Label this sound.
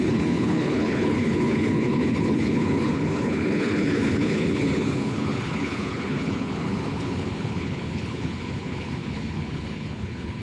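train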